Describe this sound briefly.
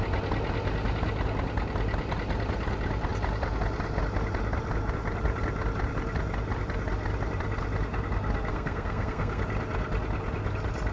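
Antique farm tractor engine running steadily with an even, rapid putter while pulling a two-bottom plow through the soil.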